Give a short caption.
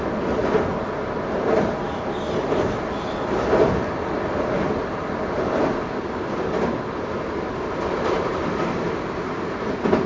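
Eidan 05 series (N05) subway train running between stations, heard from inside the car.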